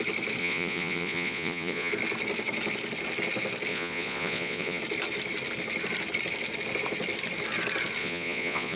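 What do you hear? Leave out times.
Small battery-powered DC motor spinning a washing machine motor through a rubber belt, a steady whine with a lower hum.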